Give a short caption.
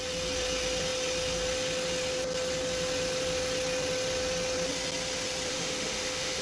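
Sandblaster gun blasting rusty metal parts inside a blast cabinet.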